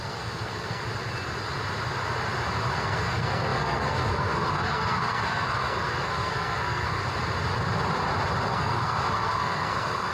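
Highway traffic going past: tyre and engine noise swelling twice as vehicles pass, then easing off near the end.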